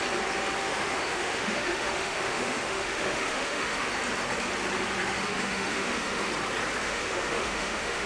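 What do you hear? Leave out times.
Water pouring steadily from inlet pipes and splashing into concrete koi holding tanks.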